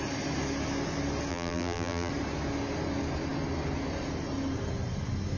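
A train's diesel engine running with a steady low drone, getting a little louder near the end.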